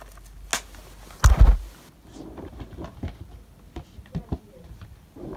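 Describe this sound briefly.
Blu-ray packaging and its paper insert being handled.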